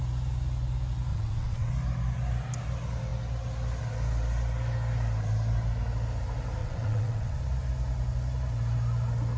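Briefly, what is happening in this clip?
Diesel engine of heavy earthmoving machinery running steadily with a deep rumble.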